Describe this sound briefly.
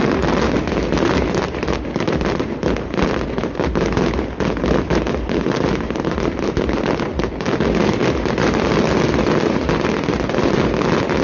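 Fireworks display: a dense, unbroken stream of bangs and crackling from aerial shells and rooftop fountain fireworks, starting abruptly.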